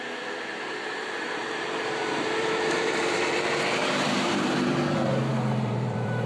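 Land Rover 4x4 driving past through deep snow. Its engine and the hiss of snow thrown up by the tyres grow louder to a peak about three and a half seconds in as it passes close by, then fade as it moves away, leaving a lower engine hum.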